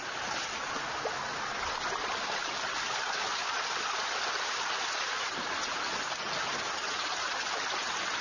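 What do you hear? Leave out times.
Water in a tank crowded with eels, rushing and splashing steadily like a stream.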